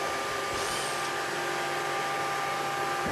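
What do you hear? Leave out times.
Yeti Smartbench CNC router cutting plywood cabinet parts: a steady router whine over the rough noise of the bit cutting through the sheet.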